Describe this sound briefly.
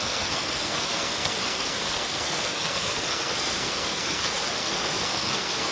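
Waterfall, a steady rush of falling water heard close up.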